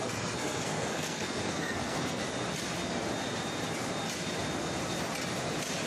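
Automatic corrugated carton folder-gluer line running, a steady dense mechanical noise, mixed with the general din of a busy exhibition hall and faint voices.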